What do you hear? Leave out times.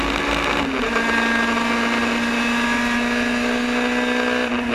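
Honda Civic FD2 race car's engine, heard from inside the cockpit at racing speed.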